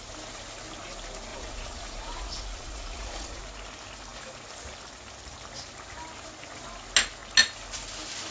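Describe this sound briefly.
Gravy simmering in a nonstick pot with a faint steady sizzle, broken by sharp clinks of kitchen utensils against the pot and bowl.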